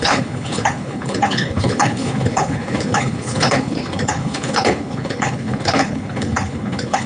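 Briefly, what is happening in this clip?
Chest compressions on a CPR training manikin.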